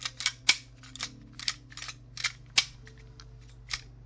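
Slide of an AW Hi-capa gas-blowback airsoft pistol being worked back and forth by hand. It makes a run of sharp clacks about three a second, thinning out in the last second or so. The pistol has just been fitted with a stainless steel firing pin and a steel valve knocker.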